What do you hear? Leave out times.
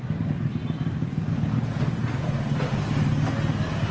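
Steady low engine hum of motor traffic.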